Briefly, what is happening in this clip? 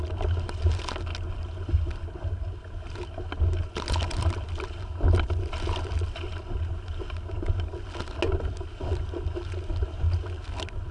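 Lake water splashing and lapping against the hull of a Tiwal 3 inflatable sailing dinghy under way, with irregular sharp slaps. A steady low rumble of wind on the microphone runs underneath.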